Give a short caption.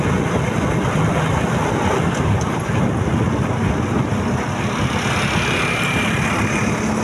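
Motorcycle on the move: its engine running steadily under constant wind and road noise.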